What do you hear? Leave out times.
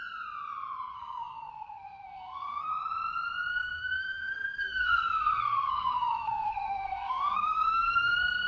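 Emergency vehicle siren wailing.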